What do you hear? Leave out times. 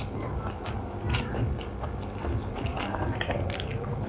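Close-miked chewing of a mouthful of noodles, with many small wet mouth clicks and the soft scrape of a metal fork in a foil tray as more noodles are twirled up.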